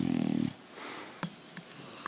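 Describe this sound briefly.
English Bulldog snoring in its sleep.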